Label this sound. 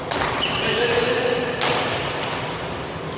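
badminton racket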